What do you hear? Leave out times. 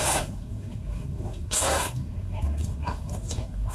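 Close-miked slurping of black-bean sauce instant noodles (jjajang ramyeon): about seven loud, wet slurps spread through the stretch, with softer chewing and mouth clicks between them.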